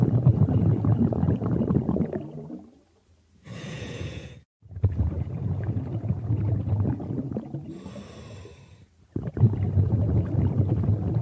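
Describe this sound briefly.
Scuba diver breathing through a regulator underwater: a short hiss on each inhale.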